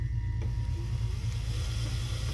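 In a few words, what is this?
electric motor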